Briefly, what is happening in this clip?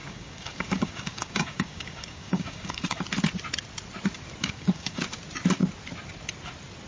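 Bar of soap being shaved with a utility-knife blade: irregular crisp clicks and crackles in quick clusters as flakes break off the bar.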